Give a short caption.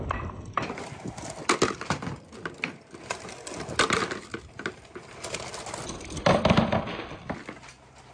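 Balls, crystal balls among them, rolling one after another down a long rain-gutter run and clattering into a plastic pipe elbow.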